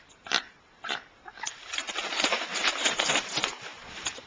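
Juvenile bald eagle giving a few short, sharp calls about half a second apart, then beating its wings in a rapid, noisy flurry for about two seconds.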